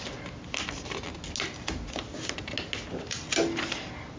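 Irregular sharp clicks and crackles from a heat-transfer sheet and heat tape being handled and pressed against a cap on a hat heat press.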